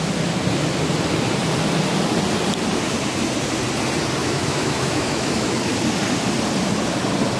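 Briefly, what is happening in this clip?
Waterfall: a steady rush of falling water.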